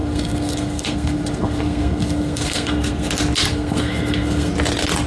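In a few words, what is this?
paper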